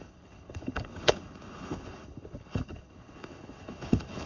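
Handling noise: scattered clicks and knocks as a spiral-bound sketchbook and the camera are shifted about, with one sharp click about a second in.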